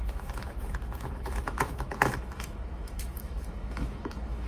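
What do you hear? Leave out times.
Scattered light clicks, taps and rustles of hands working on a Launch X-431 Pro Mini scan tool's plastic case, its battery lead and a screwdriver.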